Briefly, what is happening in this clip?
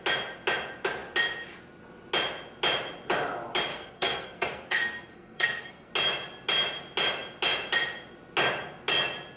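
Hand hammer forging a red-hot wrought iron bar on a steel anvil.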